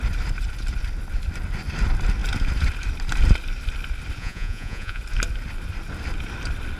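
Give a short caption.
Mountain bike rolling fast down a rocky, stony trail: tyres rumbling over loose rock, with frequent sharp knocks and rattles from the bike over the bumps.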